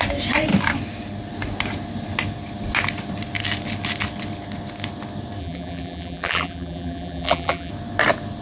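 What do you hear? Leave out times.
Hollow plastic toy fruit and vegetable pieces clicking and knocking against each other as they are handled, in sharp separate clicks, some coming in quick runs of three or four.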